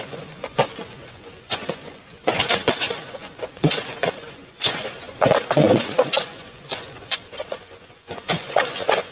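A child chewing and smacking her lips while eating octopus with fresh herbs: irregular short wet clicks and smacks, loudest in a cluster about five and a half seconds in.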